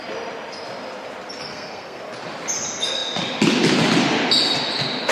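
Sneaker soles squeaking in short high chirps on the sports hall floor as players run and cut, echoing in the large hall. The noise gets louder about three and a half seconds in.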